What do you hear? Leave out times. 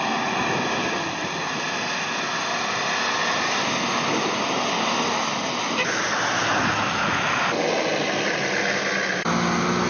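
Engines of off-road 4x4 vehicles (a Nissan Patrol and a Mitsubishi L200) running and revving under load as they drive through snow, mud and water, with the noise of tyres and churned mud alongside.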